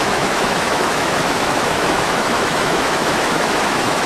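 Swollen mountain creek rushing over rocks in a steady, even wash of water.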